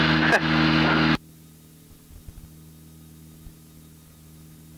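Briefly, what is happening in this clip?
Piper Archer's engine and cabin noise heard through the cockpit audio feed.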